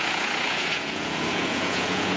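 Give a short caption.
Truck-mounted Bruks wood chipper running under load as its crane grapple feeds in branches.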